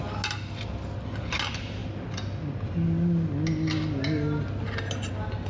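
Cutlery clinking against dinner plates while people eat, with a handful of sharp clinks scattered through.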